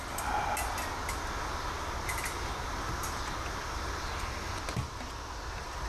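Light clicks and taps from the metal brackets, plastic parts and a CD being handled inside an opened Blaupunkt 6-disc CD changer mechanism, with a dull knock about four and a half seconds in and a sharper click about a second later. A steady low hum runs underneath.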